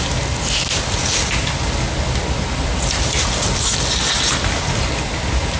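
Nitrile-gloved hands handling a smartphone: faint rubbing and rustling of the gloves on the glass and frame, with a sharper tick about a second in and another just before four seconds.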